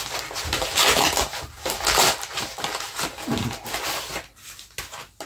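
Parcel packaging being torn and crinkled open by hand, in rustling bursts that are loudest about one and two seconds in, then thinning to a few small clicks and rustles.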